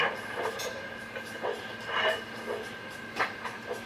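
Sound decoder in an LGB U52 G-scale model steam locomotive playing steam-exhaust chuffs through its small loudspeaker as the model runs, about two chuffs a second, over a steady hum.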